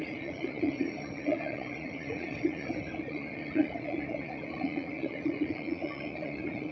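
Airliner cabin noise on descent: a steady drone of the engines and rushing air with a faint high whine, broken by small irregular knocks and rattles.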